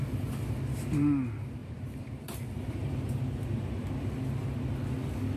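A steady low mechanical hum, with a short rising-and-falling vocal sound about half a second in.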